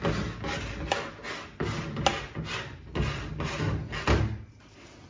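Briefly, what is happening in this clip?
Metal spoon scraping and tapping against a ceramic plate as it spreads thick mayonnaise into a swirled pattern.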